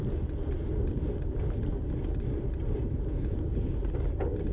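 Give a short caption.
Steady wind rush on the microphone and tyre rumble from a cyclocross bike ridden fast over a dirt course, with scattered rattles and clicks from the bike.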